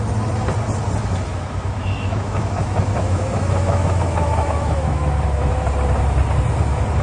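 Caterpillar 953D track loader working: its diesel engine running steadily with a strong low drone as it lowers the bucket and backs away from the truck, with a wavering whine from about two and a half seconds in.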